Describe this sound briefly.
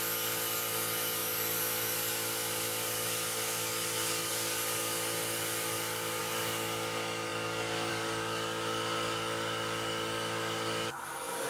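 RF45-type benchtop CNC milling machine running, its spindle and drives whining steadily while cutting a small metal part.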